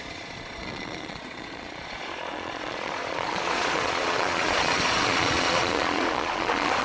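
Flylight PeaBee flexwing microlight trike's engine and propeller running on the ground, getting louder about halfway through as power comes up, then holding steady.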